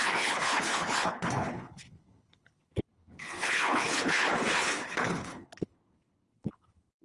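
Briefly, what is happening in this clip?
Rapid scraping and rubbing on the sheet-metal panel of an air-conditioner unit while its insulation is being replaced.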